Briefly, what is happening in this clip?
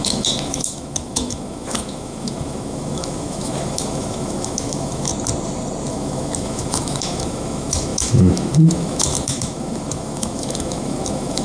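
Plastic Lego bricks being handled and pressed together: irregular clicks, snaps and light knocks of the pieces against each other and the tabletop.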